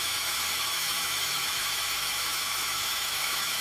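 Gas torch flame hissing steadily as it heats a copper pipe fitting for soldering, with the solder melting and being drawn into the joint.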